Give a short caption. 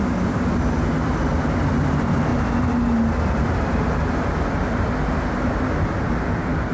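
Montreal Metro AZUR rubber-tyred train running, heard from inside the car: a steady rumble and hiss.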